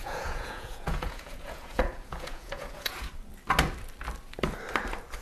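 A gloved hand rubbing oil into raw slabs of pork side ribs and lifting and turning them on metal baking sheets: soft rubbing and handling noise with scattered light knocks and taps.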